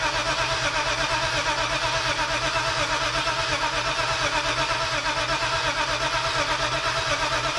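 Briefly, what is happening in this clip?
A few clicks.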